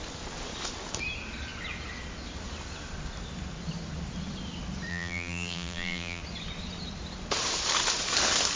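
Birds chirping in short, quick rising and falling calls over a low steady hum. About seven and a half seconds in, a louder rustling hiss takes over.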